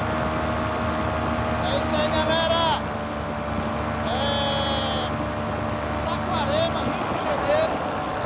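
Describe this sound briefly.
Powered paraglider's engine running steadily in flight, with a person's voice calling out now and then over it.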